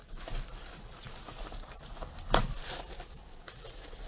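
Plastic shrink wrap being torn and crinkled off a cardboard trading-card hobby box: faint, scattered crackling, with one louder crackle about two and a half seconds in.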